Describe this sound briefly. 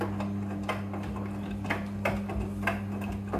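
Front-loading washing machine agitating a load: the motor hums steadily while wet clothes tumble in the drum, with frequent irregular knocks and clicks.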